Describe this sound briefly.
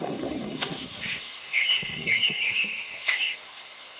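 Birds chirping and singing.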